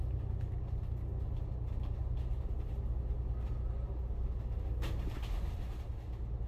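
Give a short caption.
A bus's engine and road noise heard from inside the cabin.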